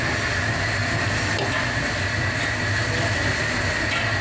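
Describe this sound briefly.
Steady machine drone with a strong low hum. Over it, a metal ladle clinks sharply against stainless-steel hotel pans a few times as hot meat sauce is spooned onto macaroni.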